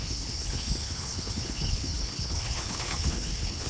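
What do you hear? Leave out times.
Outdoor ambience with a steady, high-pitched insect drone.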